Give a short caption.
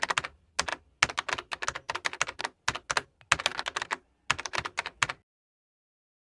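Computer keyboard typing.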